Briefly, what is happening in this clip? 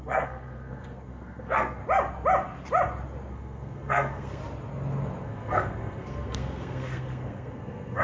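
A dog barking repeatedly, short barks in irregular runs of one to four, over a low steady hum.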